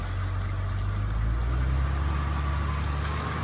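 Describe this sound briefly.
Vehicle engine running steadily while a mud-stuck Jeep Cherokee is winched out on a chain.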